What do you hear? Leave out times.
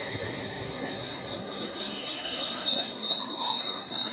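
London Underground S8 Stock Metropolitan Line train pulling out of the station, its motors whining and rising in pitch as it gathers speed, with a high steady squeal from the wheels.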